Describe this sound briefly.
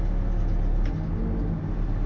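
Heavy diesel engine running steadily.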